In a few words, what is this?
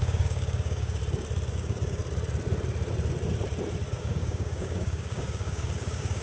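motorcycle engine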